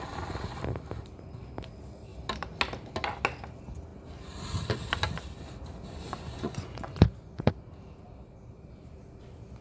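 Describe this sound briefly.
Handling of tableware and paper food wrapping at a table: scattered clinks and knocks of a bowl and dishes with scraping and paper rustling.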